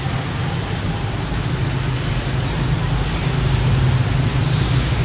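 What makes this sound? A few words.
insect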